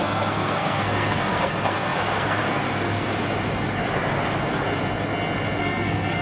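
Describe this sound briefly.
A Kominato Railway KiHa 200 two-car diesel railcar running.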